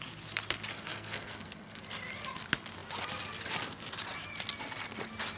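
Rustling and crinkling as lettuce leaves are picked and thin plastic cup pots are handled, with a few sharp clicks, the loudest about two and a half seconds in.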